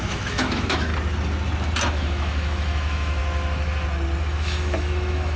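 Heavy diesel engines of a Cat 320 excavator and a dump truck stuck in soft soil, running with a steady low drone. A few short sharp knocks come about a half and one and a half seconds in.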